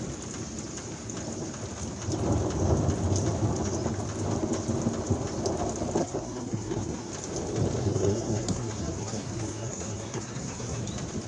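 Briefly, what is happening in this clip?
Heavy downpour hissing steadily, with close drops ticking, while thunder rolls in long low rumbles.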